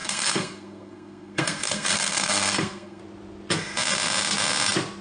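Electric arc welder crackling and sputtering in three short bursts as tack welds are laid on a steel exhaust tailpipe, over a steady low hum.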